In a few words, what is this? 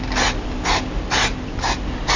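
spray can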